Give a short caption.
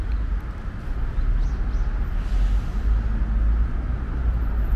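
Outdoor urban ambience.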